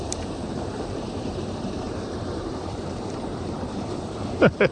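Steady rushing of water running through the concrete dam spillway. Near the end there is a short, loud sound falling in pitch.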